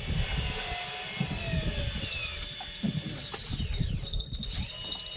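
Wind buffeting the microphone in uneven gusts over open water, with faint whining tones that glide up and down.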